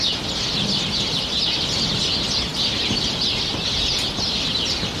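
Many birds chirping at once, a steady high twittering.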